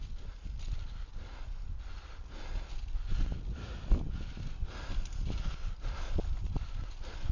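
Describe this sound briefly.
Wind buffeting the microphone of a bicycle-mounted camera, with road rumble from riding along a main road.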